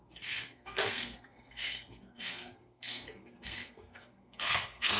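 Torx screws being backed out of a car HVAC blower motor housing: a run of short bursts of tool noise about every two-thirds of a second, then a longer, louder burst near the end as a cordless impact driver spins a screw out.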